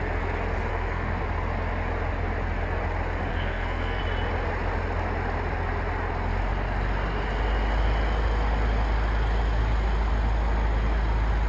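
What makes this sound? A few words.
crane engine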